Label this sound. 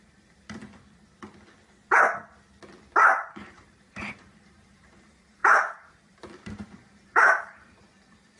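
dog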